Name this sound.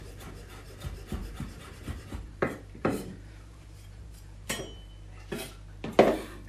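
knife chopping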